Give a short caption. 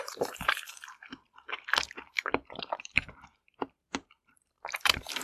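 Close-miked biting and chewing of a whole steamed Korean zucchini: moist clicks and crunches in bursts with short pauses.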